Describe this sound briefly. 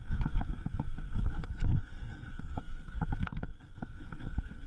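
Mountain bike ridden fast down a dirt trail, heard from a camera worn by the rider: a constant rumble of tyres and frame over the rough ground, broken by frequent rattles and knocks as the bike hits bumps and roots.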